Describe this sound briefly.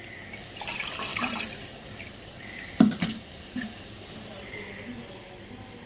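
Water poured from a steel cup into a pot of washed rice, splashing and trickling.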